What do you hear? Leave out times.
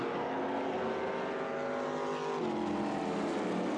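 Engines of several demo race cars running hard around a speedway oval. Their pitch rises and falls as the drivers accelerate and lift through the turns.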